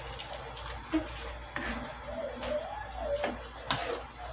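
Metal spoon clinking and scraping against an aluminium wok while stirring rice noodles into sauce, in irregular light clicks.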